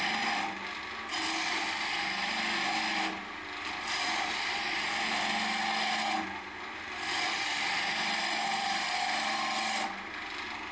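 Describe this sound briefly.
Wood lathe running.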